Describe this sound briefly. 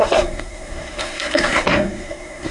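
Packaging handled by hand.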